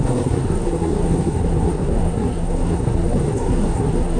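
Okinawa Urban Monorail (Yui Rail) car running along its guideway on rubber tyres, heard from inside the cabin: a steady low rumble with a constant hum of several pitches.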